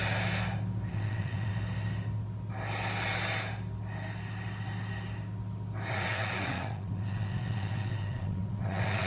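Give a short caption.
Audible throat breathing of an Ashtanga yoga practitioner holding a pose, in the ujjayi style.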